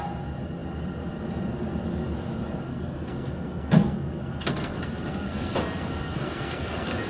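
KONE traction inclined elevator running with a steady low rumble. A loud clunk comes about halfway through, followed by lighter knocks as the car's sliding doors open.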